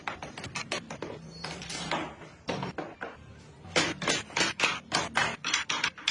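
Wooden parts knocking and clattering as they are set down on a table and on each other: a quick, irregular run of sharp wooden knocks that becomes faster and more even in the second half.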